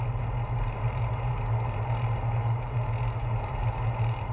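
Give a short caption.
Steady rush of wind and rumble of bicycle tyres on pavement, heard through a handlebar-mounted GoPro Hero 4 while riding.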